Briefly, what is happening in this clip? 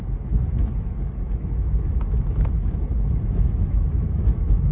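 A car driving at road speed: a steady, low rumble of tyres and engine, with faint scattered ticks and rattles throughout.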